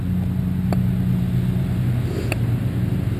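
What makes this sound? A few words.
engine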